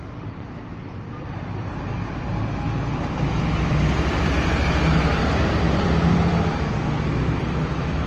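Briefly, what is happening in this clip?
Street traffic with single-deck buses' diesel engines running as they pull past, with tyre and road noise.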